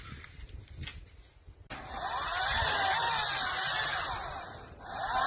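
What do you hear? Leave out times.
Greenworks 40-volt DigiPro brushless battery chainsaw limbing trees: a motor whine that rises and falls in pitch as the chain bites into branches.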